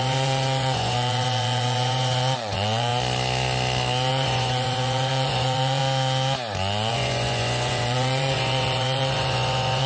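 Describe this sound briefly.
Stihl 070 two-stroke chainsaw running under load as it rips lengthwise through a pine log.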